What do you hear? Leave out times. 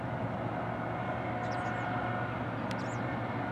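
Three Union Pacific diesel locomotives leading a freight train, their engines a steady drone with a held tone, growing gradually louder as they approach.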